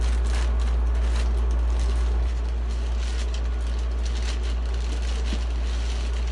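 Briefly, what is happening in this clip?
Plastic bag wrapping crinkling and rustling as foam model-plane parts are handled, with a few light knocks, over a steady low hum.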